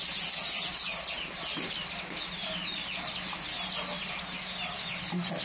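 Chickens peeping and clucking: many short, high, falling chirps throughout. A few quick knocks come near the end.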